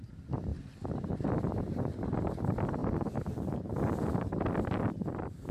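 Wind buffeting the microphone: a loud, gusty rumble.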